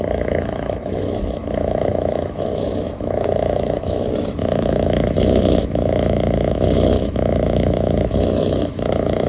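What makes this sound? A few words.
cat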